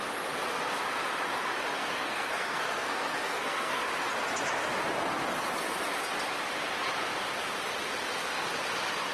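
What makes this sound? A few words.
freight train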